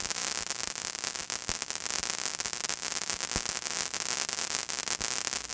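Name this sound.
static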